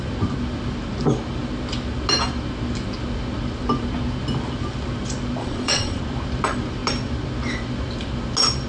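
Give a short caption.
Metal spoon and fork clinking against ceramic bowls while eating: scattered sharp clinks, a handful over the stretch.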